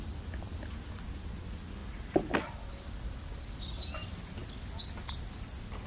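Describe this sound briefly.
Small birds chirping in short, scattered high calls.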